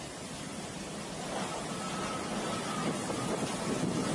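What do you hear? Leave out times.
Gale-force wind of a tropical cyclone blowing hard, with heavy wind buffeting on the microphone.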